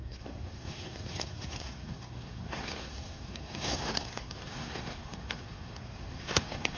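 Dry fallen leaves crunching and rustling underfoot in irregular steps, with a few sharp snaps near the end.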